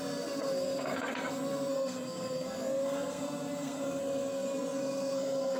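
JCB backhoe loader running as its backhoe arm digs into soil: a steady engine drone with a slightly wavering whine, and a short cluster of knocks about a second in.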